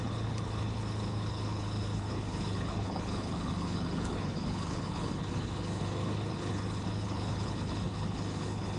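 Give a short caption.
Ducati DesertX's 937 cc V-twin engine running steadily under way, with wind noise over the microphone.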